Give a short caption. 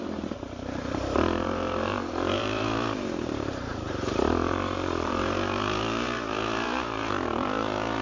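Suzuki DR-Z400 single-cylinder four-stroke dirt bike engine under way on a trail, its pitch rising and falling over and over as the throttle is opened and rolled off.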